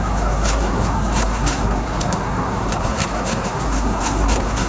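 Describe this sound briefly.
Garlic clove being grated on a handheld stainless-steel grater: soft, scratchy rasping with light scattered ticks.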